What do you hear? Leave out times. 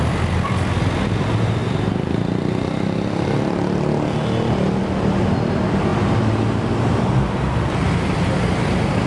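Motor engines running amid steady traffic noise, with engine tones that rise and fall.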